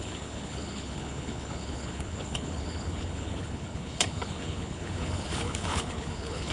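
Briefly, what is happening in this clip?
Insects buzzing.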